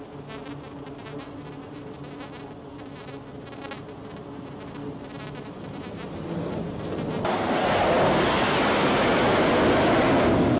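Twin turboprop engines and propellers of a C-2 Greyhound carrier aircraft on approach and landing: a steady buzzing drone that grows louder, then a loud rush of engine and propeller noise for about three seconds as it comes onto the deck, ending abruptly.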